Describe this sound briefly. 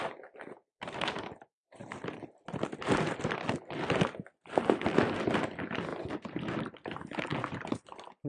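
Stiff plastic dry-food bag, freshly cut open, crinkling and rustling as it is handled. The noise comes in a string of irregular bursts.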